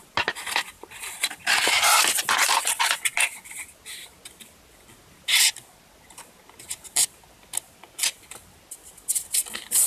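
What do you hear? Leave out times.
A sheet of printed paper being folded and creased by hand: irregular bursts of crinkling and rustling as fingers press and run along the folds, with short pauses between.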